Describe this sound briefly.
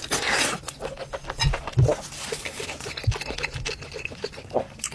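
Close-miked eating sounds: spoons scraping and knocking on ceramic bowls as fried tomato and egg is ladled onto rice and mixed in, with chewing in between.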